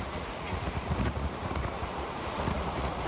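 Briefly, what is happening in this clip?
Passenger train running through a tunnel, heard from inside a coach: a loud, continuous rumble of wheels on rail with wind buffeting the microphone.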